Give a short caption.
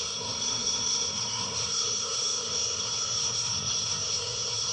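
CNC vertical mini mill cutting aluminium with an end mill: a steady high-pitched spindle whine under the noise of the cut.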